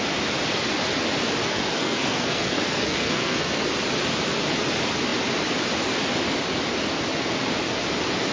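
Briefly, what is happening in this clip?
Waterfall: a loud, steady rush of falling water that holds evenly throughout.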